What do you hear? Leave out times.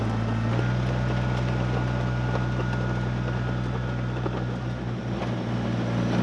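Kubota BX2380 compact tractor's three-cylinder diesel running steadily under working throttle while dragging a box blade over gravel, with gravel crunching.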